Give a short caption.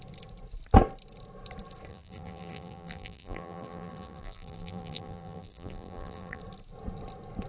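Underwater ambience heard through an action camera's waterproof housing: a steady hum of several held tones that keeps breaking off briefly, with occasional sharp knocks.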